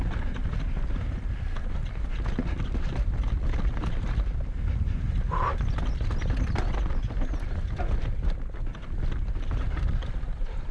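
Mountain bike descending a rocky dirt trail at speed: a constant rapid clatter of the tyres and bike rattling over stones, under heavy wind rumble on the camera microphone.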